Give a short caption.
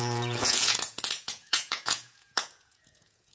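Compressor motor stator on 240 V AC humming steadily.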